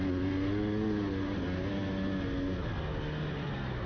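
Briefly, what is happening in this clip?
Husqvarna TE300i two-stroke single-cylinder dirt bike engine being ridden, its revs rising and falling over and over with throttle and gear changes.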